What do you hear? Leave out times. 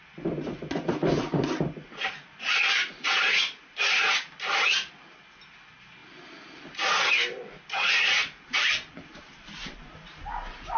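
Steel palette knife scraping and mixing oil paint on a palette: short scraping strokes in groups of three or four, with duller rubbing sounds between them.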